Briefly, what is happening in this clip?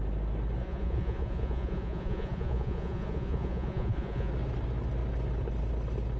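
Cessna 172RG's 180 hp four-cylinder engine and propeller running steadily while the plane taxis onto the runway, a loud even drone heard from inside the cabin.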